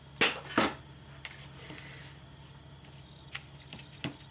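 Two brief crinkles of aluminium foil being pulled off the craft mat, less than half a second apart, followed by a few light taps and rustles of cardstock being handled.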